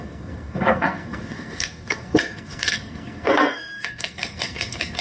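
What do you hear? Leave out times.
Small plastic-and-metal clicks and scrapes from a reproduction car seat recliner knob being handled and test-fitted by hand.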